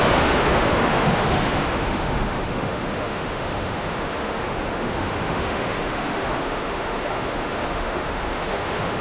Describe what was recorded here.
Sound wave, On the rocky coast, Abandoned military sites, Tourists, Zoom H6 +Rode NT4